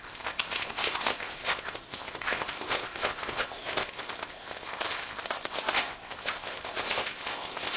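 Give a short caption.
Orange plastic poly mailer bag crinkling and rustling as hands pull at it and scissors cut it open, with many sharp little crackles.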